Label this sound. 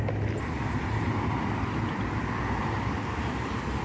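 road traffic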